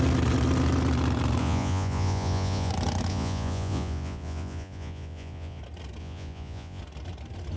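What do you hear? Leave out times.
Drag race car engine in a burnout.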